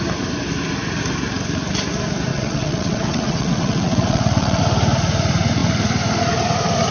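A motor engine running steadily with a fast, even pulse, swelling slightly about four seconds in.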